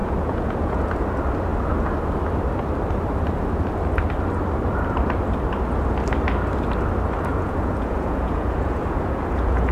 Vastse-Kuuste, Põlva County, Estonia - Wind in forest
Wind in trees, woodpecker.